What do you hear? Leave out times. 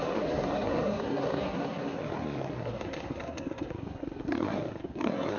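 KTM 450 XC-F single-cylinder four-stroke dirt bike engine, heard from the bike itself as it is ridden round a dirt track. It revs up and down through the gears.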